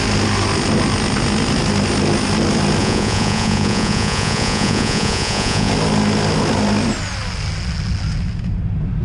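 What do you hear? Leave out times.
Reciprocating saw running steadily with a high motor whine, cutting apart an air conditioner's copper-and-aluminium coil.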